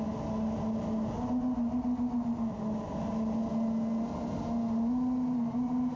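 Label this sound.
model airplane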